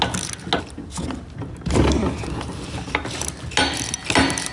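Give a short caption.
Small socket ratchet clicking in short irregular runs as the engine-mount bolts under a mini bike frame are loosened, with occasional knocks of the tool against the metal.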